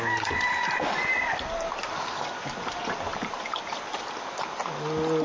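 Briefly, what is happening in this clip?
Wild boar piglets eating from a wooden log trough, with many small clicks of chewing and rooting in the feed throughout.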